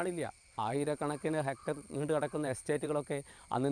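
A man talking in Malayalam, with a steady high-pitched insect drone behind his voice.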